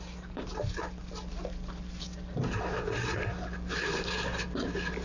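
Rustling and rubbing as a parachute in its Nomex protector is stuffed into a fiberglass rocket body tube and the tube sections are worked together at the coupler, with a few light knocks.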